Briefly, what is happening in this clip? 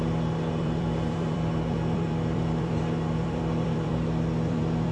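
Sensor microwave oven running on a timed cook: a steady electrical hum with several pitched tones over the low rush of its fan, heating a covered bowl of egg and water.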